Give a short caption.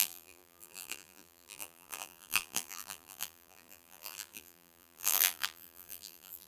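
Small Swiss Army knife scissors snipping through thin tin-can metal: an irregular run of sharp clicks and crisp cuts.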